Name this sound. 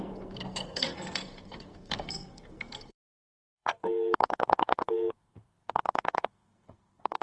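telephone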